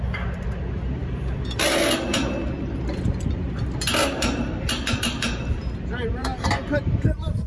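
A long-handled socket wrench being worked on the steel bolts of a tower-crane mast: short bursts of metal scraping and clinking about one and a half, three and a half and four and a half seconds in, then a few sharp clicks, over a steady low rumble.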